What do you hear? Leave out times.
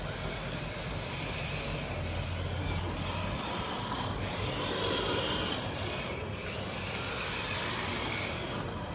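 Radio-controlled drift cars running, their electric motors whining and hard tyres sliding on a smooth stone floor. The sound goes on steadily throughout.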